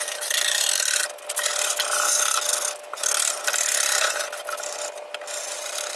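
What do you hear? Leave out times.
Razor blade scraper scraping old gasket residue and grime off a glass pane, in a run of short, irregular rasping strokes.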